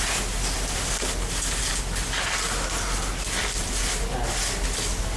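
Clear plastic wrapping crinkling and rustling in irregular bursts as it is pulled and handled off a bicycle.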